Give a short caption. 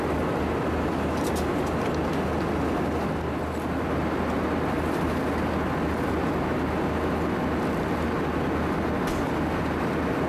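Steady cabin noise inside an Airbus A319 airliner: an even rush of engine and airflow noise over a constant low hum.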